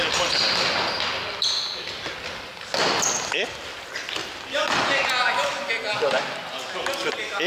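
Futsal ball kicked and bouncing on a gymnasium's wooden floor: several sharp thuds, the loudest about two and a half and four and a half seconds in.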